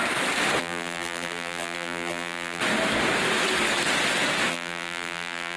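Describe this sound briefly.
Heavy rain falling steadily, an even hiss of rain on wet pavement with a few sharper drop taps now and then.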